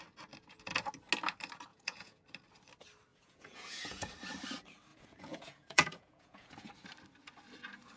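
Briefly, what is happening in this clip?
Handling noises as a Shapeoko CNC machine on its wooden base is pushed back into its plywood enclosure and worked on.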